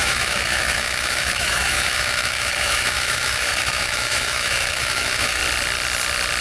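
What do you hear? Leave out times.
Cordless Worx Hydroshot pressure washer running steadily.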